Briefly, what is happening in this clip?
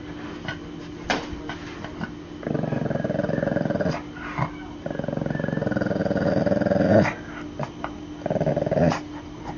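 Pug growling at the photo of another dog on a computer screen.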